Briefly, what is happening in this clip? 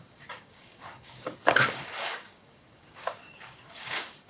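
Tools and metal parts being handled while the screws are taken out of a submersible water pump's motor casing: scattered clicks, clinks and short scrapes at an uneven pace.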